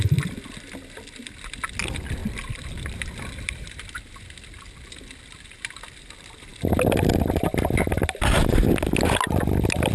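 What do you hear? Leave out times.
Water gurgling and sloshing against a waterproof camera housing, dull and muffled, with scattered knocks.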